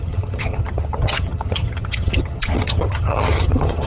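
Close-miked eating sounds of a person biting and chewing a mouthful of chicken and biryani rice eaten by hand: irregular wet clicks and smacks. A steady low hum runs underneath.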